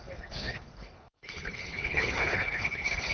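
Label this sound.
insect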